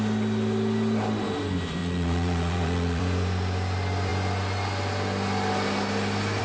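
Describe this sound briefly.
Porsche 911 Turbo twin-turbo flat-six running at a steady speed on a chassis dyno through a catless stainless exhaust with anti-drone pipes.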